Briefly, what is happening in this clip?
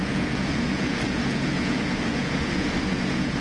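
Steady cabin noise inside a taxiing Boeing 787-8: its Rolls-Royce Trent 1000 engines running at taxi idle, with a low hum under a broad hiss.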